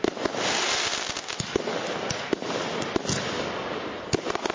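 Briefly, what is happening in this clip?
Aerial fireworks going off in rapid succession: a near-continuous run of sharp launch and burst reports over a steady rush of noise, with hardly a pause.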